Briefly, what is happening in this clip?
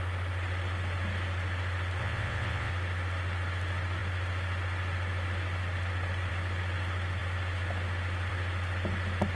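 Steady low electrical hum with an even hiss behind it.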